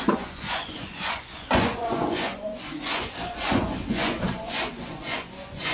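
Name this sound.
woodworking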